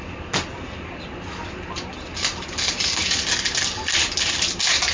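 A foil trading-card pack wrapper being torn open and crinkled by hand, crackling from about halfway through with sharper crackles near the end. A single click comes about half a second in.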